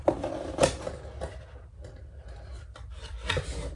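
Packaging of a craft kit being handled and opened on a table: scratchy rustling and scraping, with two sharp clicks in the first second and a louder rustle near the end.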